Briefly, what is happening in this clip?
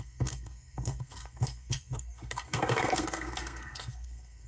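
Correction tape dispenser drawn across a paper planner page in short strokes, a run of small clicks and scratchy rolling.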